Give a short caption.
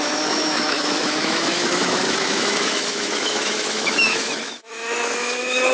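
Bajaj Dominar 250 motorcycle on the move.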